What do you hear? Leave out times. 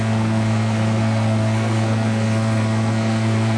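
Motorboat engine running at a steady drone with a strong low hum, over the rush of the boat's wake and spray. The tone of the drone shifts abruptly a few times.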